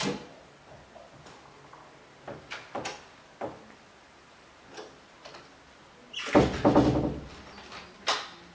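A door being opened and shut: several separate latch and handle clicks, then a louder clatter of knocks about six seconds in, and one more sharp click about a second later.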